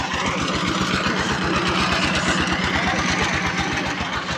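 A motor vehicle's engine runs close by with a steady, rapid low chugging.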